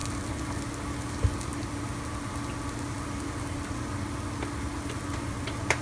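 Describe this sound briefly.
Biscuit dough frying in shallow hot oil in a cast iron skillet: a steady, quiet sizzle with a few light clicks.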